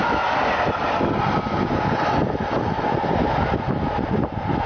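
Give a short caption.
A Class 66 diesel-hauled freight train passing close by, hauling a long rake of covered wagons. Wheels clatter over the rails under a steady high ringing tone.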